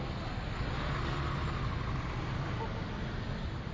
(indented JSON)
{
  "title": "Zhongzheng Rd., Huwei Township - Walking in the market",
  "date": "2017-03-03 09:59:00",
  "description": "Walking in the market, motorcycle, Vendors",
  "latitude": "23.71",
  "longitude": "120.44",
  "altitude": "33",
  "timezone": "Asia/Taipei"
}